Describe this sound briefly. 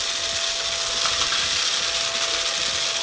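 Moosoo K17 cordless stick vacuum running on its lowest power setting: a steady motor whine over an airy hiss, with faint ticks of granola and sugar being sucked up from carpet.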